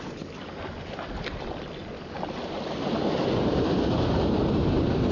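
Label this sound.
ocean waves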